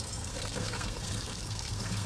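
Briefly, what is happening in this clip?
Diesel fuel pouring in a stream from the tractor's fuel-tank petcock valve and splashing onto the engine below, now flowing after the clogged petcock was cleared of debris.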